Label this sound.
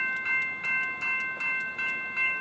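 crossing bell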